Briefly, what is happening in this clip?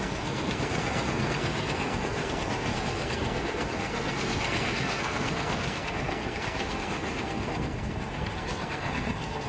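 A passenger train rolling across a high viaduct, a steady rumble with wheel clatter.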